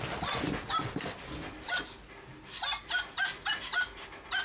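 Small dog giving short high-pitched yips, a few in the first second, then a quick run of about four a second from around halfway through.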